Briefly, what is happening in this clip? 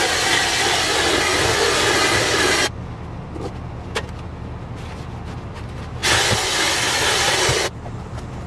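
Gas backpack leaf blower (Echo PB-9010T) running at full throttle with a loud rushing blast.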